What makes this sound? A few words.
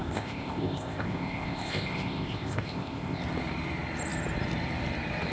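footsteps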